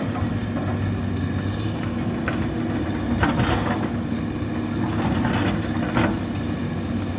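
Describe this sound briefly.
Caterpillar 320D hydraulic excavator's six-cylinder diesel engine running steadily at working speed, with scattered cracks and knocks as the bucket pushes through felled branches and brush.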